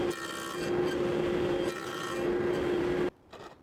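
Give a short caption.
Table saw running with its blade cutting wood, a steady hum under loud cutting noise.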